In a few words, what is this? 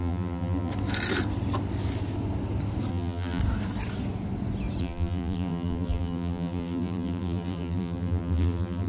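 PVC pipe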